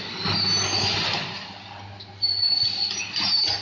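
Triangle sachet packing machine running: a steady low hum with a thin high whine, and its pneumatic jaw units working through a sealing and cutting stroke twice, about two seconds apart, with clicks and noise.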